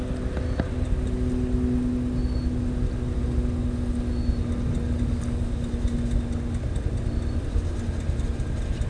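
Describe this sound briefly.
Steady low rumble of road traffic.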